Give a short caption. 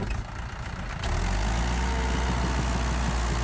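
Mahindra 575 tractor's diesel engine running.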